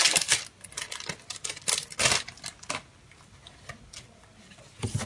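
Foil booster-pack wrapper crinkling and tearing as a trading-card pack is opened by hand, with the cards rustling. A quick run of small clicks and crinkles comes first, then it goes quieter, and there is a louder rustle about four and a half seconds in.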